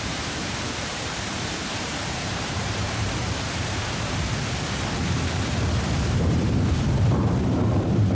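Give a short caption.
Steady rushing of water driving a 19th-century water-powered slipway winch, heard close to its intake and machine room.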